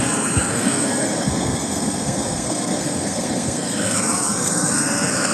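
Handheld gas torch flame hissing steadily as it burns plastic-coated ribbon-cable scraps in a metal can. The hiss shifts in tone about three and a half seconds in.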